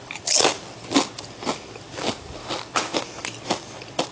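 Someone biting into a tortilla chip loaded with guacamole and chewing it: one loud crunch about half a second in, then shorter crunches roughly every half second as it is chewed.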